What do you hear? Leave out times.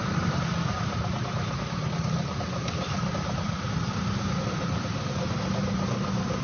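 Road traffic crossing the level crossing: motorcycle, car and bus engines rumbling steadily, rising as a heavy vehicle passes.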